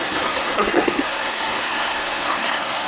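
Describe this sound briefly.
Irregular sharp wooden knocks and clacks as a dog carries a long stick across a wooden footbridge, the stick bumping the railings and planks, over a steady rushing background.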